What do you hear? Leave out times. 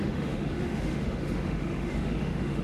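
Cabin noise of a Boeing 737-800 taxiing: a steady low rumble from its CFM56 engines at low taxi thrust and its wheels rolling on the taxiway, with a hiss above.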